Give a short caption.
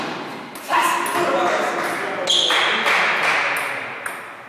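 Table tennis rallies: the ball clicking off the bats and pinging on the table in a hollow-sounding sports hall, in quick strings of sharp ticks with short pauses between points. Two longer, louder stretches of voices or noise in the hall come in between.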